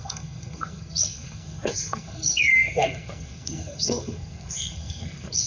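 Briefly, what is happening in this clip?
A bird calling.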